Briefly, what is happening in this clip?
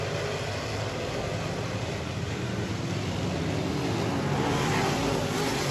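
A pack of dirt-track race cars running together on the track, many engines at racing speed.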